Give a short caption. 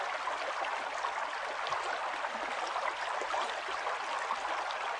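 River water rushing and splashing over rocks in a steady, unbroken flow. The sound is more bright than deep.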